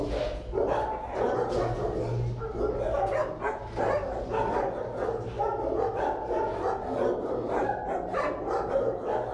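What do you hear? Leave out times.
Dogs barking in a shelter kennel block, barks overlapping almost without a break, over a low steady hum.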